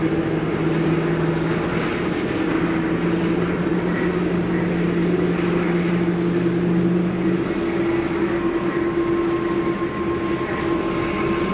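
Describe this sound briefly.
Boeing 747-8 airliner's steady jet whine and hum at pushback, several steady tones over a rushing noise.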